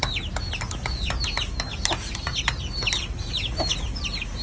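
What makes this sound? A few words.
chicks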